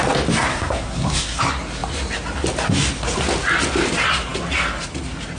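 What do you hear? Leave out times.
Two dogs play-fighting: irregular short bursts of dog noises and panting, with paws scuffling on the rug.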